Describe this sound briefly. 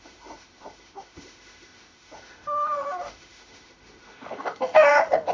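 Chickens clucking in a coop.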